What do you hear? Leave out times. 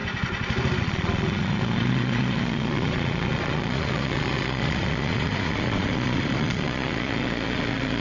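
Tracked snowblower's small gas engine running.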